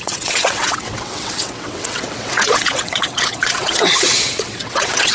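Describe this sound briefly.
A hooked fish, a sabrefish, splashing and thrashing at the water surface as it is played in and landed, with irregular splashes and water trickling.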